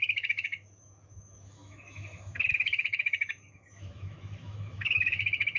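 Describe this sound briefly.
Female yellow-vented bulbul giving its chattering mating call.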